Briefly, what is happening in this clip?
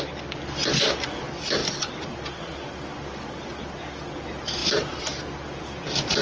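Knife cutting vegetables on a cutting board.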